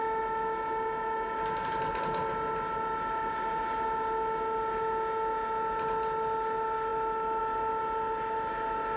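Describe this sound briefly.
Lifeboat davit winch running steadily as it hoists the enclosed lifeboat back up on its falls, a constant whine that holds one pitch.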